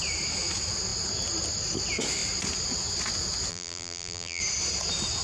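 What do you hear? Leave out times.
Forest insects droning in a steady high-pitched two-tone chorus.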